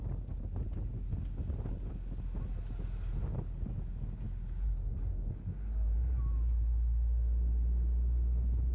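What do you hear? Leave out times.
Open-sided tour truck driving along a road, heard from aboard: steady engine and road rumble with wind buffeting the microphone.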